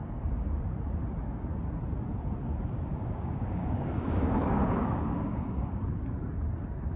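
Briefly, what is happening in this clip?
Steady city road traffic noise.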